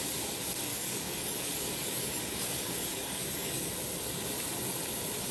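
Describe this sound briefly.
Fish frying in hot oil: a steady sizzle.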